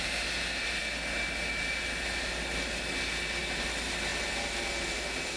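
F-104 Starfighter's General Electric J79 turbojet running as the two-seat jet taxis past, a steady loud rush of jet noise with a high, even whine.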